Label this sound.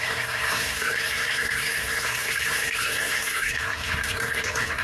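aquarium water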